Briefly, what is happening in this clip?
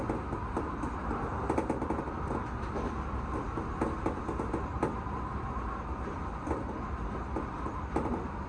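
Odakyu 1000 series electric train running, heard from inside the front car: a steady wheel-on-rail rumble with frequent short clicks and knocks from the track.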